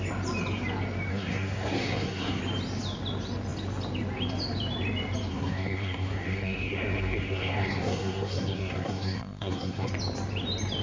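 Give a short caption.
Small birds chirping and singing, many quick high notes coming on and off, over a steady low hum.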